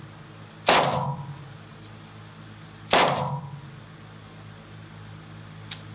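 Two single pistol shots a little over two seconds apart, each dying away in a short echo off the walls of the enclosed range, with a faint click near the end.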